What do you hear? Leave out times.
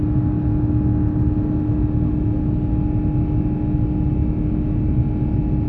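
Cabin noise inside an Airbus A350 in flight, heard from a window seat by the wing: the steady rush of its Rolls-Royce Trent XWB turbofan and the airflow, with a constant low hum.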